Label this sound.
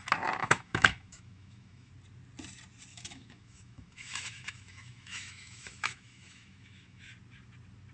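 plastic packaging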